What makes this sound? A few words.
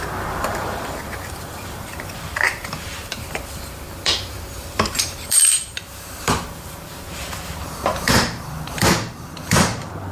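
seal driver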